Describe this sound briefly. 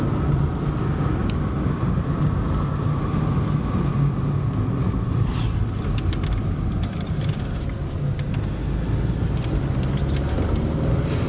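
Car driving steadily up a hill, its engine and tyre noise heard from inside the cabin as a steady low rumble, with a few faint clicks and rattles.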